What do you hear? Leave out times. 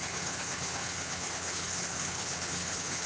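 Steady mechanical hum with a constant hiss, unchanging throughout.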